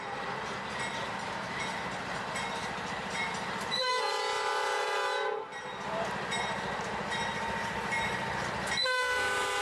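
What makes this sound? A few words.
train horn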